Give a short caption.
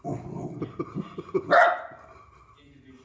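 Small dog barking at a plush toy dog.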